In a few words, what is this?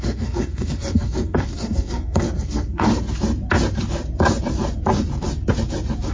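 mortar and pestle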